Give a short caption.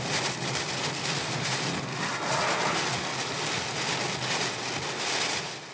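Hurricane wind and heavy rain lashing a moving vehicle, with road and engine noise beneath.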